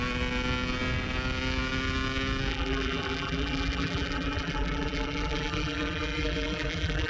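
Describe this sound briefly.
Yamaha RX King 135cc two-stroke single running hard at speed, its note climbing slowly and steadily as it pulls.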